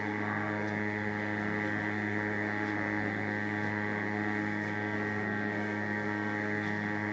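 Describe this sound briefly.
Hot air rework station blowing hot air through a wide nozzle onto a phone board to melt the solder under an eMMC chip. It is a steady, unchanging hum with many fixed tones.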